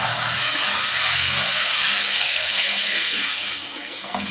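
Tomato purée and chopped onions sizzling in hot oil in a steel pan, a steady hiss that eases off a little near the end.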